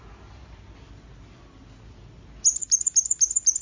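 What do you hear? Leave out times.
Scarlet-backed flowerpecker singing.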